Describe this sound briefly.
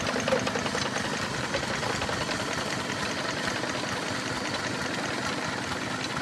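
Small single-cylinder stationary engine running steadily, driving a 1920s Bentall grain mill by flat belt.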